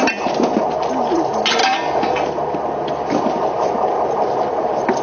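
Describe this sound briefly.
Metal clinks and knocks of hand tools and clamp parts against a steel rail as a thermit-welding mould is fitted, over a steady mechanical hum and workers' voices.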